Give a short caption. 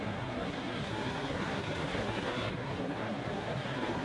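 Steady roar of heavy breaking surf, with wind buffeting the microphone.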